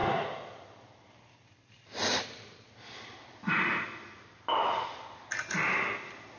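A man breathing hard through a set of kettlebell delt flies, with about five separate exhales spaced a second or two apart as he lifts.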